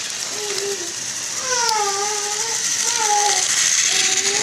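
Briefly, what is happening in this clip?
Small electric motor and plastic gearbox of a battery-powered Thomas TrackMaster toy train whirring and rattling steadily as it runs along plastic track.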